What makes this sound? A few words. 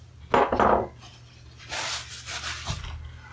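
metal parts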